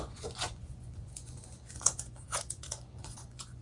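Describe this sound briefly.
Yu-Gi-Oh! Toon Chaos booster pack wrapper being torn open by hand.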